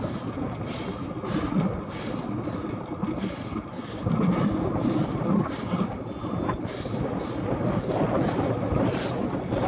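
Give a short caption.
Wind rushing over an action camera's microphone, together with track-bike tyres rolling on concrete, as the bike rides the velodrome banking at speed.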